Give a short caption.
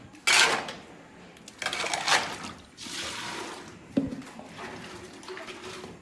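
Metal vessels clinking, with a few short, irregular hissing splashes of liquid into metal.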